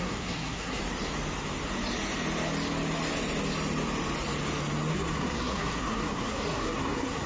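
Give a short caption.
Street traffic.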